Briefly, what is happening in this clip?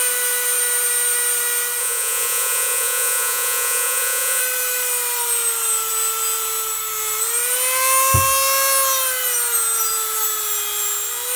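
Dremel rotary tool spinning a small abrasive polishing wheel against the rough cast aluminium inside a Harley shovelhead rocker box, smoothing the casting. It makes a steady high whine whose pitch wavers slightly as it works.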